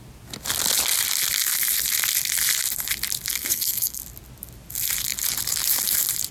Crinkling up a foil wrapper